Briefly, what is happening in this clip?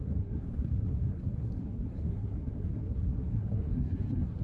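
Cabin of a moving city route bus heard from the front seats: a steady engine drone and road rumble.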